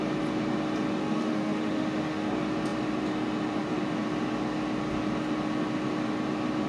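Ninja air fryer running: a steady fan hum with a low, even tone.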